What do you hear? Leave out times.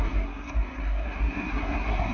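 Ultra4 off-road race car driving along a dirt track, heard from a camera on its bonnet: a steady engine note under a heavy low rumble.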